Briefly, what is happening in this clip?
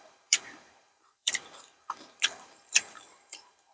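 Close-up chewing of crunchy green papaya salad and raw vegetables.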